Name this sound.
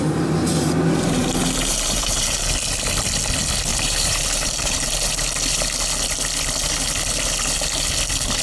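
water fountain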